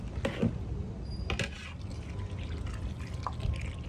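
A metal ladle stirring a thick, liquid curry in a large metal pot, with a few sharp knocks against the pot and liquid sloshing; near the end, liquid is poured from a jug into the pot.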